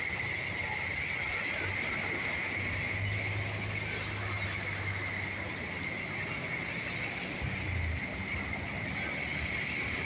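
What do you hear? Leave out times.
Slow traffic wading through a flooded road, heard from a moving vehicle: a low engine hum and the hiss of tyres through shallow water, with a steady high-pitched tone over it.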